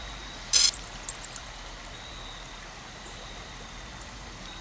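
Steady low outdoor background noise with a faint high thin tone, broken just under a second in by one short, loud burst of noise.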